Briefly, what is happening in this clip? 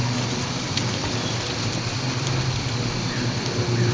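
A steady low hum, like a distant engine, under faint outdoor background noise.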